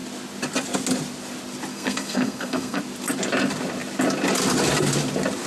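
Scattered light clicks, taps and scratchy rustles as a savannah monitor is hand-fed with metal feeding tongs on bark substrate, busiest about four to five seconds in.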